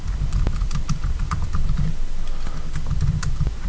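Typing on a computer keyboard: a quick, irregular run of light key clicks as a short phrase is typed.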